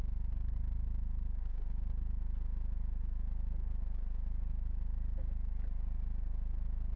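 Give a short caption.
Audi TT-S 2.0-litre turbocharged four-cylinder idling steadily, heard through the exhaust.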